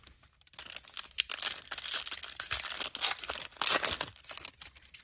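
A foil-wrapped trading-card pack being torn open and crinkled by hand: a dense crackle of rustling foil, loudest about four seconds in, then dying away.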